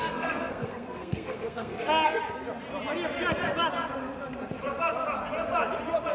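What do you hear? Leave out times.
Several men's voices calling and talking over one another as players and onlookers chatter during a football game, with a few short knocks of the ball being played.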